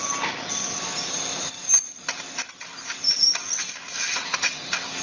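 Operating-room sound from an inferior facetectomy with an ultrasonic bone scalpel: a steady hiss with a low hum under it, and scattered short high squeals and clicks.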